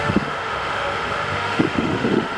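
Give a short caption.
Kubota M6040SU tractor's diesel engine running steadily as the tractor drives slowly over stubble, with a few knocks and clatters.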